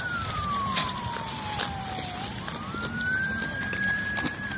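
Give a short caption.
A siren wailing in slow cycles. Each cycle rises quickly to a high pitch, holds briefly.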